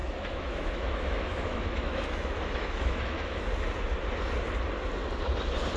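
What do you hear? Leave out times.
Steady, unbroken rumbling roar of the Litli Hrútur fissure eruption's lava fountain at the crater, heavy in the low end.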